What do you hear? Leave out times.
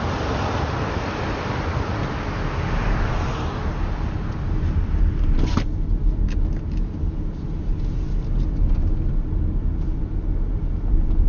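A car driving along a street: a steady low rumble of road and wind noise.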